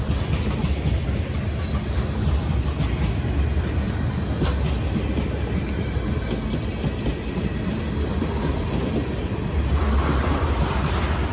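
Freight train tank cars rolling past: a steady low rumble of steel wheels on the rails, with a few sharp clicks. It gets somewhat louder about nine and a half seconds in.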